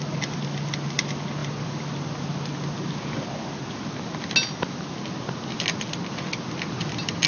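A cat eating dry kibble from a stainless steel bowl: scattered small crunches and clinks of food and teeth against the metal, the loudest about four and a half seconds in and a cluster of them a second or so later.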